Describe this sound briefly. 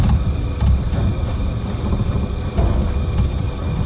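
Rubber-tyred Rokko Liner guideway train running, heard from inside the cabin: a steady low rumble with scattered clicks and knocks as it passes through a switch.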